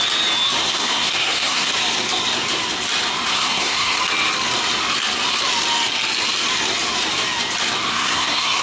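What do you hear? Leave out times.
Small model train running on its track: a steady, rattling mechanical clatter of wheels and motor that swells and fades as the train moves around the layout.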